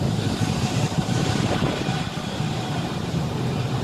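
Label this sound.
jet engine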